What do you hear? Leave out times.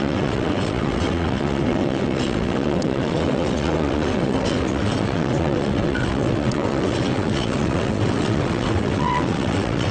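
Freight train of tank wagons rolling past at close range: a steady rumble of steel wheels on rails with light clicking over the rail joints.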